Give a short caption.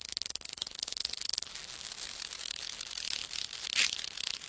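Coins chattering on a block of dry ice: a steady high whine over a fast rattle, as the dry ice turning to gas beneath the metal makes the coins vibrate and bounce.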